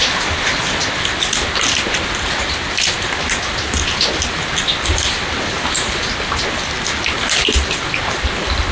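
Irregular light clicks and scratching of kittens' claws and paws scrabbling on a woven bamboo basket, with a louder cluster of clicks about three-quarters of the way through.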